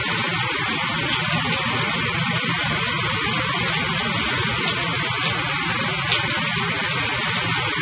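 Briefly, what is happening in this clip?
Water running steadily from a low-flow Roadrunner shower head into a shower stall, an even hiss that does not change.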